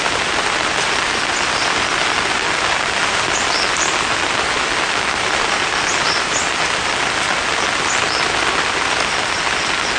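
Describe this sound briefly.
Rain falling steadily in a forest, an even hiss that does not let up, with faint short high chirps now and then.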